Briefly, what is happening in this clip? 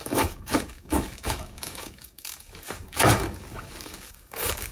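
Kitchen knife chopping cabbage on a wooden cutting board: crisp crunches through the leaves and knocks of the blade on the board, in quick runs broken by short pauses.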